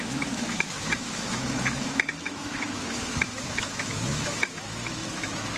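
Off-road 4x4 SUV engine revving up and down under load while it churns through mud and water, over a steady crackling hiss.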